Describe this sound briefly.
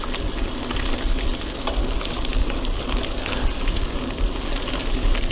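Mountain bike being ridden along a wet, rooty forest trail, picked up by an action camera's built-in mic: a steady low rumble of rolling and wind noise with many small clatters and knocks as the bike goes over bumps.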